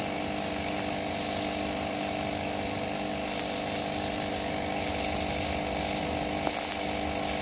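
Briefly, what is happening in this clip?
Insects, crickets or katydids, chirping in a high shrill that switches on and off irregularly, over a steady low mechanical hum.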